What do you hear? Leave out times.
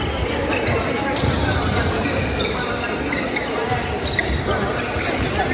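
Basketballs bouncing on a hardwood gym floor as players dribble during warm-ups, many uneven overlapping bounces echoing in a large gym, with voices underneath.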